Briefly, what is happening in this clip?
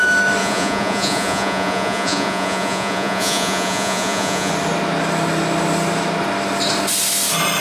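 A Konan Railway Owani Line electric train running.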